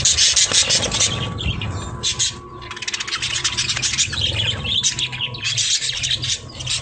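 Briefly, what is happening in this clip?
A small flock of budgerigars chattering, warbling and chirping without a break.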